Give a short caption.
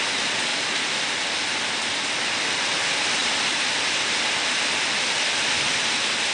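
Heavy rain falling steadily on wet tiled paving and a flooded street, a dense, even hiss.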